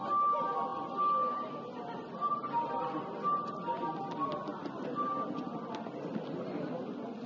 Am Markt, Hameln, Germany PIED PIPER CHIMES PLAY (Rattenfänger Glockenspiel) - PIED PIPER CHIMES PLAY (Rattenfänger Glockenspiel)
Sound Recording of "PIED PIPER CHIMES PLAY" (Rattenfänger Glockenspiel) in the center of Hameln every morning. Tourist attraction based of history of Hameln and Pied Piper story with rats. These bells represent part of the story. In the sound recording is heard the performance of bells & pied piper flute.
Recorded with my first recorder ZOOM H4n PRO
External Binaural Microphones
Landkreis Hameln-Pyrmont, Niedersachsen, Deutschland, 22 June 2017, ~16:00